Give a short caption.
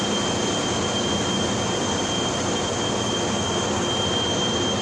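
Fabric-dyeing machines running on a factory floor: a loud, steady machine noise with a constant high whine over a lower hum.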